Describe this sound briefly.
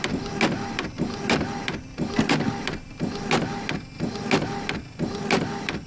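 Epson all-in-one inkjet printer making a copy.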